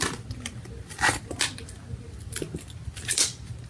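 Clear plastic packaging of a phone case being handled and pulled open: a short rustle, then a few sharp plastic clicks, the loudest two near the end.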